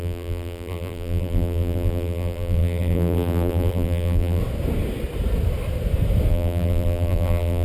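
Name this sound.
wind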